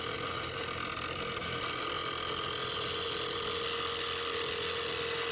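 Bench grinder wheel sharpening a steel lathe gouge, held freehand to touch up its cutting edge. The steady grinding hiss rides over a steady hum from the grinder.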